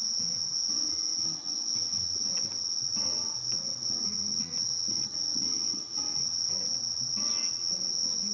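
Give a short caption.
Insects singing a steady, high, unbroken trill, the chorus of crickets typical of late-summer vegetation. Softer low notes change underneath it.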